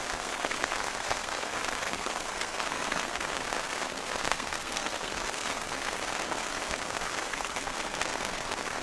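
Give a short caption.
Heavy rain falling, a steady dense hiss of drops with many fine individual hits.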